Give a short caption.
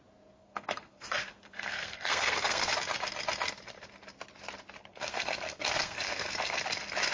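Loose .22 Long Rifle cartridges rattling inside the clear plastic hopper of an Ultimate Clip Loader as it is shaken to line the rounds up in the feeder and drop them into the magazine. The rapid clattering comes in three spells.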